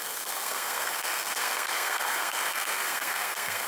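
Lawmakers applauding: a patter of many hands clapping that builds gradually.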